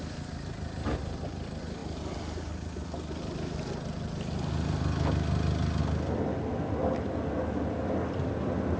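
Boat outboard motor idling steadily as it warms up after a start, a little louder about halfway through, with a couple of light clicks near the end.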